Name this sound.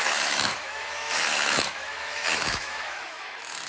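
demolition hammer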